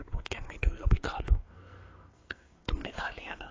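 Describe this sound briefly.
Soft whispering close to the microphone, broken up by irregular clicks and handling noises.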